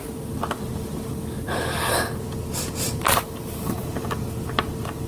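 A short breathy sound, like a sigh or sob, about two seconds in, then a single sharp click of a plastic toy figure knocking on the wooden floor, the loudest sound, with a few faint taps around it.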